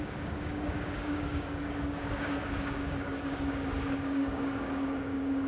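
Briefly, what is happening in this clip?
Airbus A340-500's four Rolls-Royce Trent 500 jet engines running at taxi power: a steady jet drone over a low rumble, with a hum that sinks slowly in pitch.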